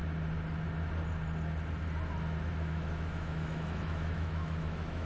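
A small river water bus cruising at a steady speed: its engine gives a constant low drone, over the even rush of water along the hull.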